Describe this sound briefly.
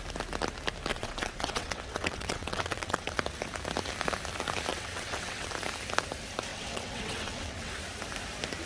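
Steady rain falling, with many individual drop impacts close by ticking over an even hiss, and a low steady rumble underneath.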